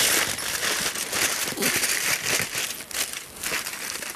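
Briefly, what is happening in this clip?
Plastic stretch film crinkling and rustling as it is handled, with a few brief pauses.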